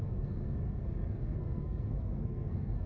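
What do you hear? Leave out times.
Semi-truck's diesel engine and tyre noise heard from inside the cab while cruising at highway speed, a steady low rumble.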